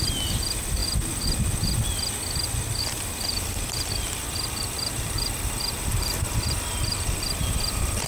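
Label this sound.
cricket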